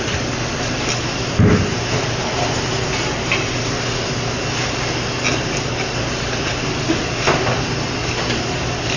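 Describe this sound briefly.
Knife work on a wooden cutting board while filleting a mahi-mahi: scattered light taps and scrapes over a steady low hum.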